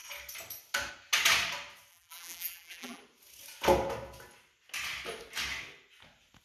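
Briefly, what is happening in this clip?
Irregular knocks and short bursts of clatter.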